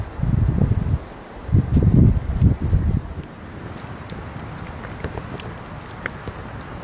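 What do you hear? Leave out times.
Wood campfire crackling under a boiling pot.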